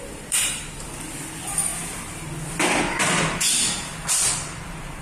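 Footsteps on a polished stone floor: one sharp step, then four more in quick succession about half a second apart.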